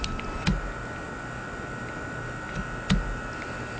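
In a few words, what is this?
wiper blade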